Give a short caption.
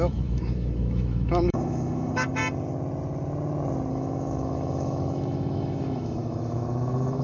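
Car engines heard from the roadside: one engine's pitch falls steadily as the car pulls away.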